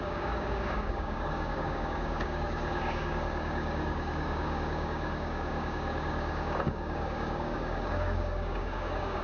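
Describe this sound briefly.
Unimog 421's four-cylinder diesel engine running steadily at low revs through off-road trial ground.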